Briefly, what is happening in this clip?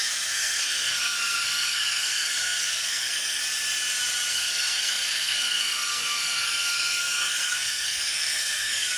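Handheld electric polisher wet-sanding car windshield glass with a No. 7 sanding disc on a foam backing pad: a steady motor whine whose pitch wavers slightly up and down.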